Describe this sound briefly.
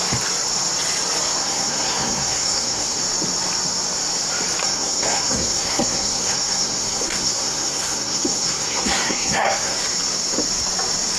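Steady, high-pitched insect chorus of crickets in the woods.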